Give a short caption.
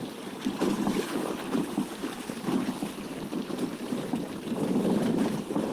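Water rushing and splashing along the hull of a Hobie Tandem Island sailing kayak moving under sail through choppy sea.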